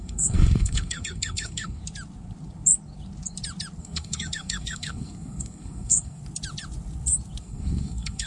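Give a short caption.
Small songbirds at a seed feeder.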